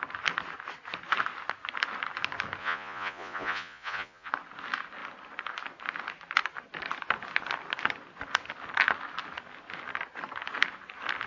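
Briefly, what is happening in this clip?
Hands sliding and shuffling a tabletop layer of small round wooden discs: the pieces clatter and scrape against each other and the surface in a dense, continuous clicking.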